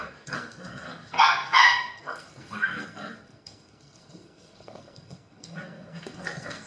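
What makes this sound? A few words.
puppy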